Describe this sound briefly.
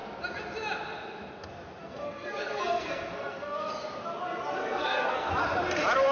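Men's voices shouting in an echoing sports hall during a grappling bout.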